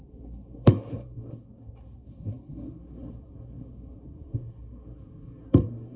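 Two sharp knocks about five seconds apart, with two fainter ones between them, over a steady low hum.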